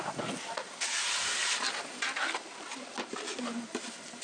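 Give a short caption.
Hands working a ball of bread dough in flour: light pats and taps of dough on a floured wooden board.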